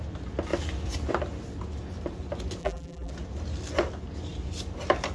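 Nylon webbing strap being pulled through a plastic pack frame and its buckle: soft rustling with scattered light clicks and knocks of the buckle and frame, about eight in all.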